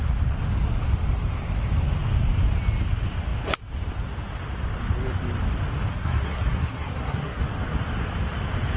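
Wind buffeting the microphone throughout, with one sharp click about three and a half seconds in as a golf iron strikes the ball off the tee.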